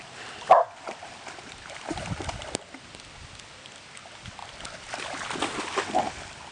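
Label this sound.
dog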